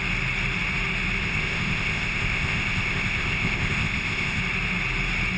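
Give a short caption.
Cessna 182 light aircraft's piston engine and propeller in flight, a loud, unchanging drone.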